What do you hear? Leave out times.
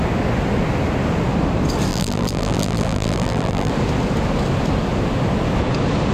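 Steady, loud rush of a mountain stream in a narrow gorge.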